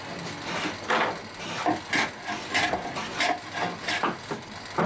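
Irregular wooden knocks and clatter, about half a dozen, as a wooden box and loose pieces of wood are handled and set down on a workbench.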